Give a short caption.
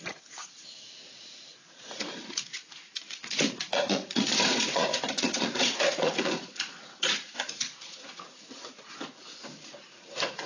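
French bulldog working at a peanut butter jar on a wooden floor.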